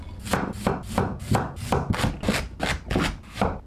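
Chinese cleaver chopping vegetables on a wooden cutting board in a steady run of sharp chops, about three a second, starting about half a second in.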